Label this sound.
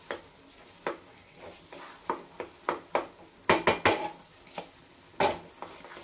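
stirring spatula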